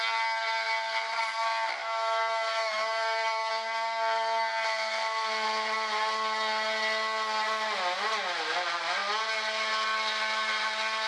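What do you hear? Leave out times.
Small handheld electric cutting tool running at speed while cutting through a fiberglass sheet. Its high motor whine drops in pitch and recovers several times as the blade bogs in the cut.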